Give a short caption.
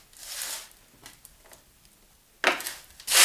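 A metal baking tray holding a foil-wrapped roll of meat being slid into a wood-fired oven: light clicks and foil crinkles.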